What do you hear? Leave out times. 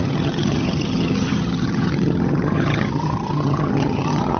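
A procession of motorcycles, mostly cruisers, rumbling past one after another as they round a roundabout and accelerate away.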